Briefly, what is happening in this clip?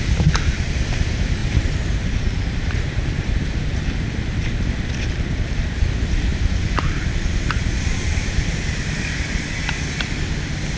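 Wind rumbling on the microphone, with a few faint clicks and knocks.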